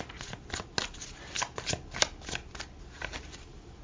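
Tarot deck being shuffled by hand: a soft, irregular run of short card clicks and flicks.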